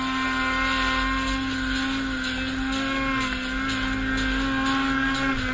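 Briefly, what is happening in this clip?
Snowmobile engine running at steady high revs under throttle.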